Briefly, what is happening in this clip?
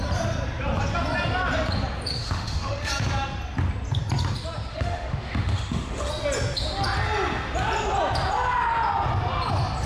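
Game sounds on an indoor basketball court: a basketball bouncing repeatedly on the hardwood, over near-continuous voices of players and spectators, with the echo of a large gym.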